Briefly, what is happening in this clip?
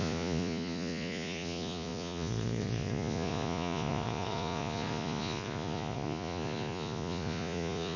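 Motor vehicle engine running steadily under a constant rushing noise.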